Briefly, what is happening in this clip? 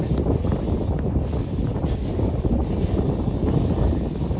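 Passenger express train running on a curve, heard from an open coach door: a steady rumble of wheels on rail with clatter over the track.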